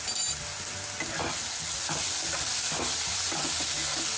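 Onion, ginger-garlic and tomato masala sizzling in mustard oil in a non-stick kadai while a spatula scrapes and stirs it in repeated short strokes. A sharp clink comes about a third of a second in.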